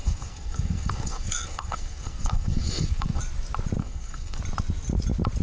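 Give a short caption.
Footsteps on a dirt forest trail.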